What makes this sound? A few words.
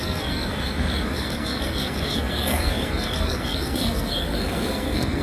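insect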